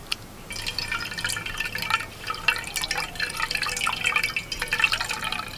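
Watermelon juice trickling and dripping into a steel bowl as the mashed pulp is squeezed by hand through a cotton cloth, a busy liquid patter that picks up a little under a second in.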